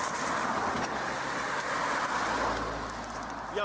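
A car driving past close by: a rush of tyre and engine noise, loudest in the first second or so, then easing off into a low rumble.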